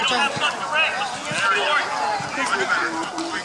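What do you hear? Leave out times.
Indistinct talking of several sideline spectators overlapping, with no clear words.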